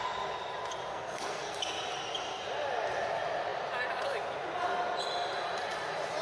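Busy indoor badminton hall: a steady din of voices and play from many courts, with short squeaks of court shoes on the floor and a few sharp racket hits on shuttlecocks.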